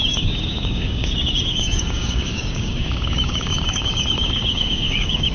Midway Atoll soundscape ... Sand Island ... bird call from Laysan albatross ... white tern ... black noddy ... distant black-footed albatross and a cricket ... open lavaliers on mini tripod ... background noise and some wind blast ... one or two bonin petrels still leaving ...
15 March 2012, 07:30